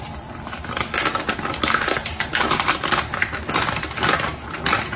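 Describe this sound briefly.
A plastic packet of poppy seed paste crinkling and crackling as a spoon scoops the thick paste out into a glass bowl.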